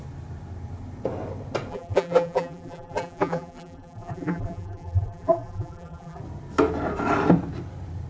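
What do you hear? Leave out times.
Wooden knocks, taps and a short scrape as an old wooden toy box and its lid are handled, over a low steady hum. The knocks come in small clusters.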